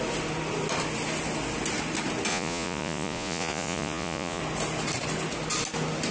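Irregular light clicks and clatter of plates and serving spoons being set down and handled as food is dished out, over a steady hum.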